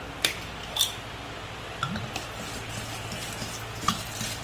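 Metal screw cap twisted off a glass liquor bottle with a couple of sharp clicks in the first second, then white rice spirit poured from the bottle into a large glass jar of peaches, a faint trickle with small gurgles.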